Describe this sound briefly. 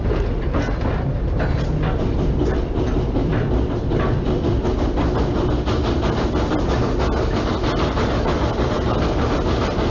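Narrow-gauge steam locomotive under way, its exhaust chuffing in a fast, steady beat over the rumble of the wheels on the rails.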